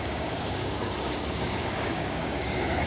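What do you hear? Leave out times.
Peterson 710P horizontal grinder running under load, its Cat diesel engine going steadily while it chews up brush and throws out mulch.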